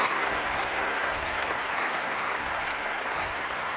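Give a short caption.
A large audience applauding, dense steady clapping that slowly fades.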